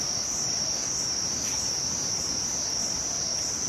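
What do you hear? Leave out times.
A steady, high-pitched chorus of insects.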